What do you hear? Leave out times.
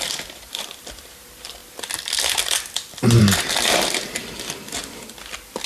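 Foil wrappers of 2020 Topps Finest baseball card packs crinkling and tearing.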